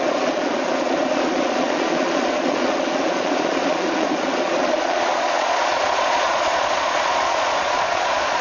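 Mitsubishi HF-KP rotary servo motors spinning gears at high speed, a loud, steady mechanical noise that starts abruptly.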